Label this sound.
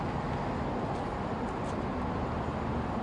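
traffic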